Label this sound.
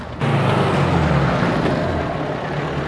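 ute engine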